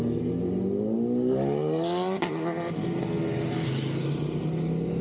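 Motorcycle engine with 144,000 miles on it pulling hard, rising in pitch, then a sharp click as it shifts up about two seconds in. The pitch drops and it runs on steadily.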